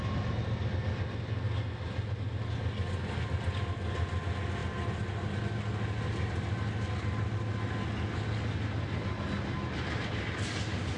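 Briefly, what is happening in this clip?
BNSF double-stack intermodal freight train passing close by.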